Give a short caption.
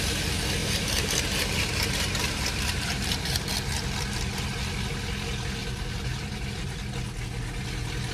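Cammed 5.3-litre V8 of a Chevy Silverado idling loudly through long-tube headers with the exhaust left open and no mufflers, its idle choppy from the cam.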